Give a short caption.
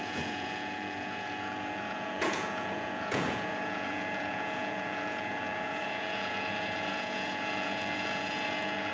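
Electric stand mixer running with its dough hook, kneading stiff rye-caraway sourdough in a steel bowl, with a steady low pulsing hum.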